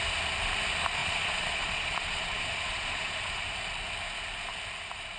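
Wind rush and road noise from a touring motorcycle riding at speed, recorded on a bike-mounted camera: a steady rushing hiss that fades out gradually, with a few faint ticks.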